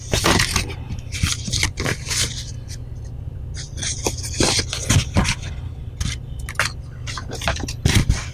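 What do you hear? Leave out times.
Paper being folded and unfolded by hand.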